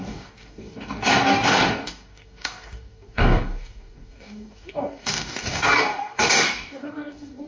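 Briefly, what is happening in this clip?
Kitchenware sounds: a metal fork stirring salad in a glass bowl, with scattered clinks and knocks of dishes and cutlery.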